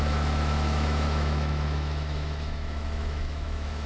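Inflatable dinghy's outboard motor running steadily with the boat under way, an even low hum.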